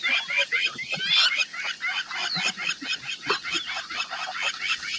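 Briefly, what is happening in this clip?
Dense chorus of many birds chirping.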